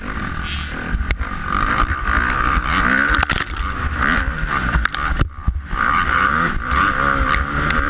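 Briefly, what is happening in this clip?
Kawasaki KX250F four-stroke single-cylinder dirt bike engine running hard at racing speed, heard from the rider's helmet. The engine note dips briefly a few times.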